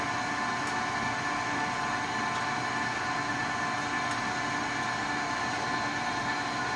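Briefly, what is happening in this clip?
A 9-inch two-roller, 10 hp three-phase electric pellet mill running steadily with an even mechanical hum and whine. It is pressing ground sticks and twigs through a 6 mm die into wood pellets.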